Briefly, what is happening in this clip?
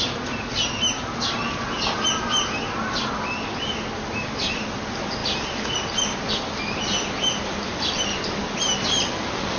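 Bird chirping.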